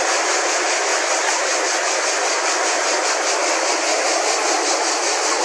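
Steady rush of the Adige River flowing fast over its shallow, rocky bed.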